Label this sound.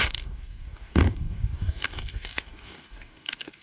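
power drill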